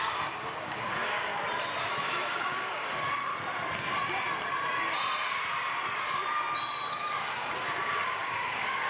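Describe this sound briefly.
Busy echoing sports-hall din: many overlapping voices from players and spectators, with volleyballs thudding and bouncing across several courts and short high-pitched squeaks or whistle chirps now and then.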